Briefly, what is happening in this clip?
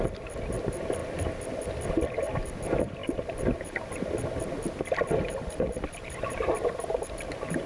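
Muffled underwater water noise: water sloshing and gurgling around the camera, surging irregularly, over a steady low drone.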